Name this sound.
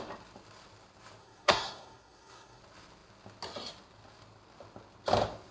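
spatula and wok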